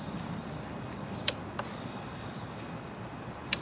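A long rod turning the rebound adjuster on an InMotion V13 Challenger's suspension. It gives only a low steady background and three faint light ticks, about one and a half seconds in, just after that, and near the end. The adjuster spins freely with no click per turn, so turning it gives no audible cue.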